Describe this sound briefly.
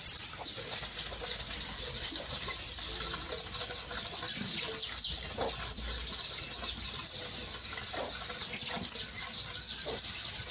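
Farmyard poultry: a continuous stream of rapid, high-pitched peeping from young birds, with scattered short clucks.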